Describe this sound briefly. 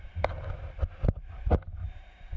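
Water heard through a GoPro's underwater housing: a constant muffled low rumble of water moving past the camera.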